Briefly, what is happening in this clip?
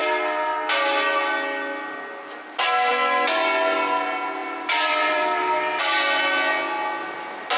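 Church tower bells ringing a peal.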